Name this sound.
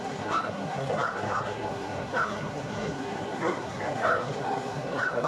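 dogs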